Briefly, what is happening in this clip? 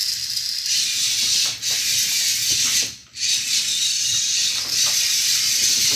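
VEX IQ robot's small electric drive and collector motors whirring with plastic gearing as it drives and picks up a ball.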